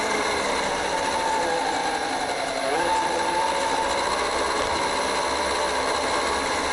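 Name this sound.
RC car motor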